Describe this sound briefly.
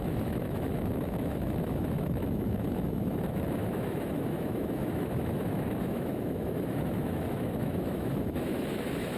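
Ultralight aircraft in flight: a steady engine drone under heavy wind rush on the microphone.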